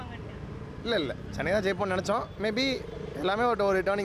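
A man talking over steady street traffic noise. For about the first second only the traffic is heard, then the talking starts and runs on.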